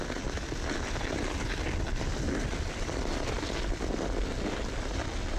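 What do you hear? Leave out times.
Mountain bike rolling fast down a snowy trail: a steady rushing noise from the tyres on snow, mixed with small irregular rattles and knocks of the bike over the bumps.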